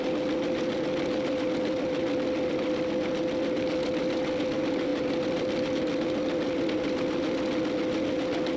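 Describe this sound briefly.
Hydrostatic tractor's engine running steadily under load as it pulls a small square baler picking up a windrow of hay, mixed with the baler's working mechanism. It makes a loud, even hum with one held tone.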